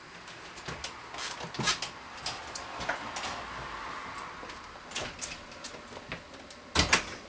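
Scattered small knocks and shuffling as someone comes in through a house door, then the door shut with two loud knocks about seven seconds in.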